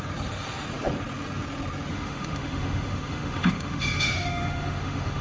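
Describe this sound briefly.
An engine running steadily at idle.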